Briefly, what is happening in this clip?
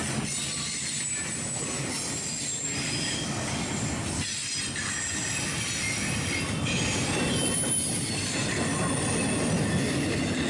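Intermodal freight train cars rolling past on a curve, their wheels squealing against the rails in shifting high-pitched tones over a steady rolling rumble. The squeal comes from the wheels rounding the curve onto the leg of a wye.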